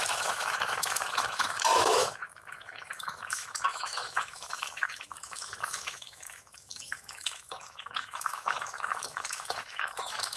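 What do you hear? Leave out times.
Malabar spinach (pui shak) cooking wet in an aluminium wok over a wood fire, hissing and bubbling as the lid comes off.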